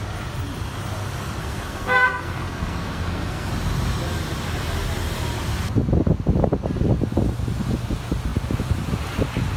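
A short vehicle horn toot from the street about one and a half seconds in, over the steady low hum of an electric fan. From about five and a half seconds in, a run of irregular dull thumps and rumbles.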